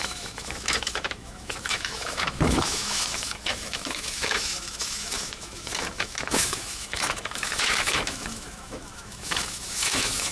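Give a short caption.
Sheets of drawing paper rustling and crinkling as they are handled right up against the microphone.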